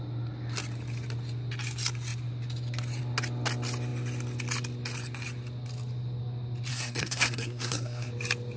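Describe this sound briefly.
A steady low machine-like hum runs throughout as the loudest sound. Over it come irregular rustles and scrapes of a hand moving through leafy ground cover and dry leaves under a wooden fence.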